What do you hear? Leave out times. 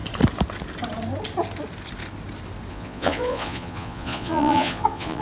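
Domestic hens clucking softly at intervals, short quiet calls, with a few sharp clicks in between.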